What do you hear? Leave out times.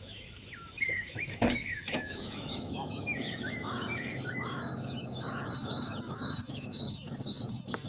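Several songbirds singing, many short chirping calls overlapping.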